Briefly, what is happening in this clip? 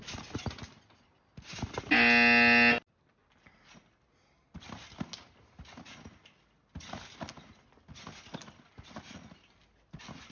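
Repeated thumps of someone bouncing on a spring trampoline, in uneven runs of bounces.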